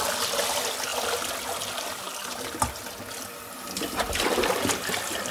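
Kitchen tap water running steadily into a sink and a stainless steel colander as embroidery is rinsed, with trickling and splashing. A small knock about three seconds in, and the splashing gets louder for a moment around four seconds in.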